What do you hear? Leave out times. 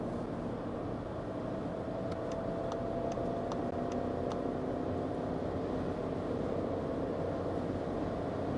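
VW Golf 8's 2.0 TDI four-cylinder turbodiesel, heard from inside the cabin under full acceleration: the engine note climbs through each gear and drops back at every upshift of the automatic gearbox.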